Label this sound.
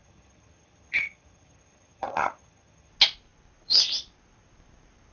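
parrot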